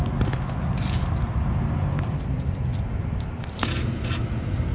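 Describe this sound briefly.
Steady low mechanical hum, with scattered light scrapes and clicks from the camera being handled close to the microphone.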